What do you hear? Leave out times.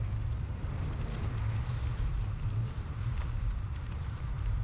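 Riding noise picked up by a bicycle-mounted action camera.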